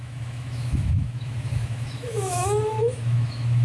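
A single short, high-pitched wavering cry about halfway in, dipping and then rising in pitch, over a steady low hum, with a dull thump about a second in.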